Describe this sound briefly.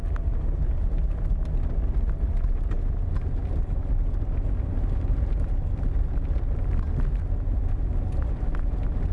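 Steady low rumble of a 4x4's engine and tyres on a rough track, heard from inside the cabin, with a faint wavering whine and occasional sharp clicks and rattles.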